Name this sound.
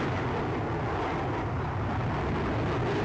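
jet bomber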